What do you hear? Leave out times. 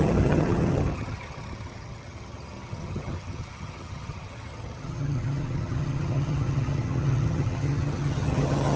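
Carrier Comfort (25HCE) 3-ton heat pump outdoor unit running in heat mode: a steady low hum from its LG scroll compressor and condenser fan.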